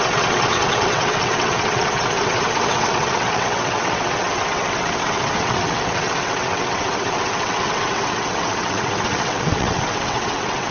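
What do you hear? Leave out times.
Class 07 diesel shunter's engine running steadily as it moves a coupled electric multiple unit, growing fainter as it draws away into the shed.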